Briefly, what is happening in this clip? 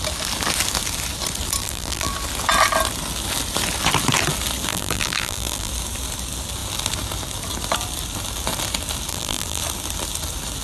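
Jerk-marinated chicken thighs sizzling on a small grill over a crackling wood campfire, a faint steady hiss with scattered crackles. A few sharper clicks and knocks stand out now and then.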